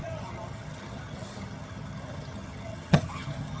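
Open-air background with faint distant voices, and one sharp knock or click about three seconds in.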